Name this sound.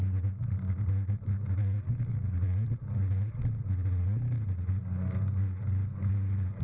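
jet ski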